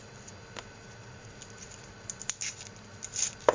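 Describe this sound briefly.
Garlic bulb being broken apart by hand: dry papery skin crackling and cloves snapping loose in scattered clicks and crinkles.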